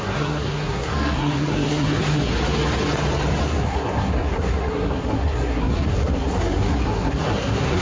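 MTR Q-Train electric multiple unit pulling out of the station and gathering speed past the platform. A steady low hum in the first couple of seconds gives way to a rumble of wheels and running gear that grows louder as the cars go by.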